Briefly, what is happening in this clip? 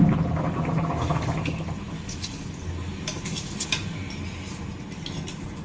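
Water and potatoes boiling in an electric cooking pot, a steady bubbling that slowly fades.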